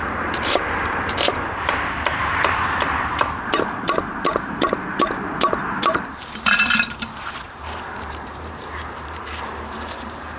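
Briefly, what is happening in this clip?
Large knife chopping onions on a wooden cutting board.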